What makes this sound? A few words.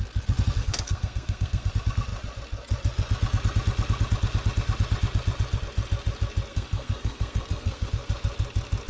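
motorcycle engine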